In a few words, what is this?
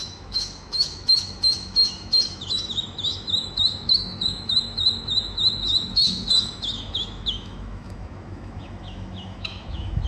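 duckling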